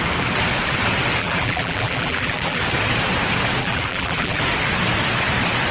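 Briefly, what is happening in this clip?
Steady rain, an even hiss with no breaks.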